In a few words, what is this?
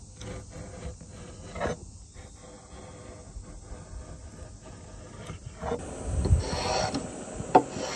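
bark scraping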